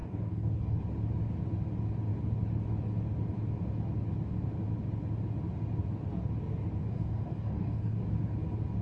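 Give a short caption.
Cummins ISL9 diesel engine and ZF Ecolife six-speed automatic of a 2011 NABI 416.15 transit bus, heard from the rear of the cabin while riding.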